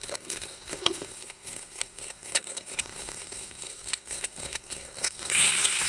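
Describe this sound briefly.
Electric drip coffee maker brewing: rapid irregular clicks and sputtering pops as it heats and pushes water through.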